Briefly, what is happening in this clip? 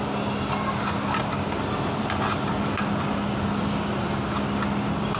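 A few sharp metallic clicks and clinks as a splined propeller-shaft coupling is handled and slid on its splines, over a steady low hum.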